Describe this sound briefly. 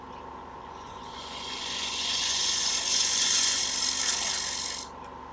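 Turning gouge cutting a spinning sycamore blank on a wood lathe.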